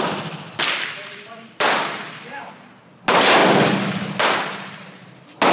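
AR-15 rifle fired shot by shot, six sharp cracks at uneven gaps of about a second, each trailing off in an echo that dies away over roughly a second.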